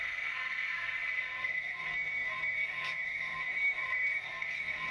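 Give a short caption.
Sound-equipped HO-scale model diesel locomotives running, their onboard decoders (Tsunami sound) playing diesel engine sound through small speakers.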